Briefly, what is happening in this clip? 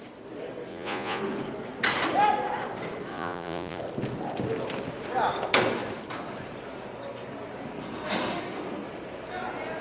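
Hoofbeats of a roping horse running in soft arena dirt during a tie-down calf roping run.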